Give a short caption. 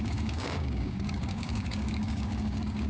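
Pro Nitrous Willys drag car's nitrous big-block V8 idling loud and steady.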